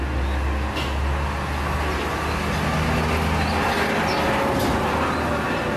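Road traffic: a steady low engine hum, then a broad rushing noise that swells about three and a half to four and a half seconds in, as a vehicle passes, with a couple of faint clicks.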